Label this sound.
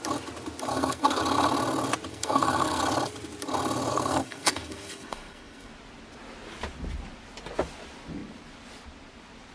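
angle grinder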